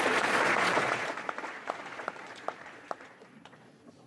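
Audience applause that is loudest at first, then dies away over about three seconds into a few scattered claps.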